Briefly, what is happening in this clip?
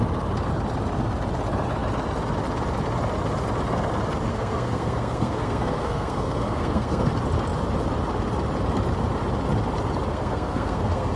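Stone crusher running and crushing rock: a loud, steady heavy mechanical din with a few sharper knocks.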